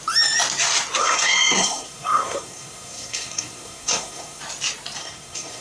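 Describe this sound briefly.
Kittens mewing.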